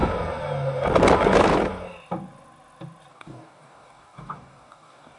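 Off-road 4x4 driving through snow: the engine runs loud under load, with a heavy rushing noise. About one and a half seconds in this cuts off, and what follows is quiet apart from a few short knocks and clicks around a winch cable being handled.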